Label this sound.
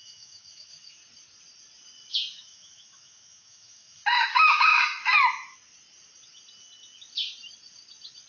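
junglefowl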